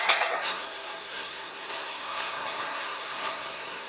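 Metal playground seesaw knocking a few times at the start, then creaking with faint short squeaks as a child rides it, over a steady hiss.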